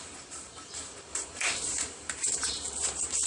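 Scissors snipping through a thin sheet of warqa pastry: a few sharp snips, the loudest a little under one and a half seconds in, followed by scattered lighter clicks and soft handling of the pastry.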